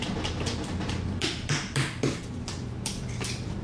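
Plastic squeeze bottle of jalapeño cheese sauce being shaken and squeezed, giving a run of sharp clicks and pops, four loud ones in quick succession about halfway through.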